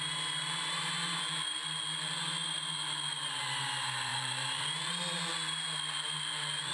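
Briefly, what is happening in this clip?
Hexacopter's six electric motors and propellers running in flight, a steady buzzing whine whose pitch wavers up and down together as the motors speed up and slow down.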